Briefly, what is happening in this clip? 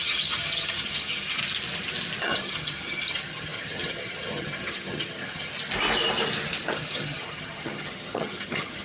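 Sliced onions hitting hot oil in a nonstick wok: a sudden loud sizzle that eases into steady frying. A spatula stirs and scrapes them around the pan, with sharp clicks now and then.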